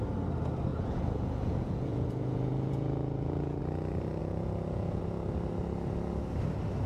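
KTM 1090 Adventure R's V-twin engine running steadily as the bike rides along a gravel road, over road and wind noise. The engine note rises a little about one and a half seconds in, holds, then eases off near the end.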